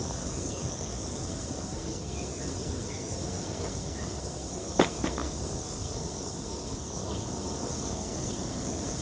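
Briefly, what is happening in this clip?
Steady high insect chorus in grassy orchard surroundings, broken by three short knocks.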